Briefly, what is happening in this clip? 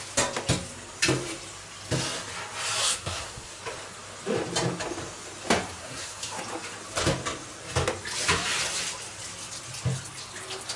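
Fork and knife clinking, tapping and scraping against a plastic vegetable dicer as food is cleared from its cutting grid.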